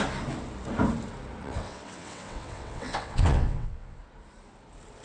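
A door being opened and shut: a few knocks and clicks in the first two seconds, then a heavy thud about three and a half seconds in, the loudest sound here.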